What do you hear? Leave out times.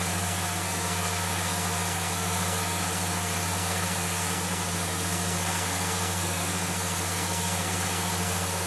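The 49 hp Yanmar diesel engine of a Cooks AC3649 portable hydraulic sawmill running at a steady, even speed while its hydraulics work the log loader.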